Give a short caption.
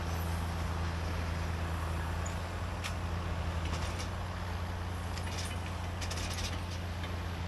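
An engine running steadily with an even low drone. Several brief high hisses cut through it over its course.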